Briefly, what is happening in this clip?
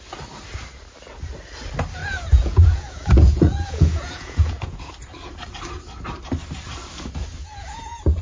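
A puppy and a young fox play-fighting: panting and scuffling.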